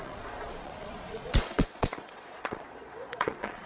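Gunshots: three loud shots in quick succession about one and a half seconds in, followed by several fainter shots.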